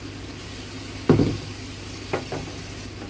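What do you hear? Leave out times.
Garlic cloves frying in hot mustard oil, a steady sizzle. A wooden spatula stirs in the pan.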